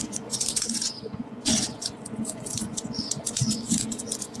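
Small folded paper 3D origami pieces crackling and clicking as fingers press them together into a base: irregular short rustles and clicks.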